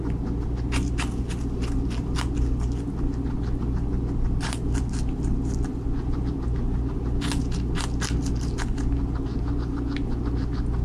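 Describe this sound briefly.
A guinea pig chewing and crunching crisp food in quick sharp clicks.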